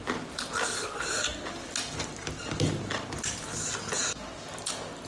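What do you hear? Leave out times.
Close-miked eating sounds: irregular wet clicks and smacks of chewing and lip-smacking as a man eats rice and curry by hand.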